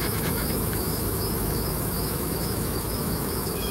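Honeybees buzzing over an open hive, a steady low hum, with crickets chirping faintly and quickly in the grass.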